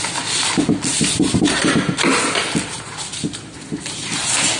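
A paper strip being folded and creased by hand: a quick run of rustles and scrapes as fingers press along the fold, busiest in the first half and fainter later.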